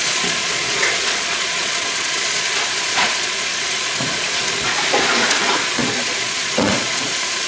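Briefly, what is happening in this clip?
Sliced mushrooms and onion frying in oil in a stainless steel pot: a steady sizzle, broken a few times by short, sharper pops. The mushrooms have just gone in and are starting to cook down.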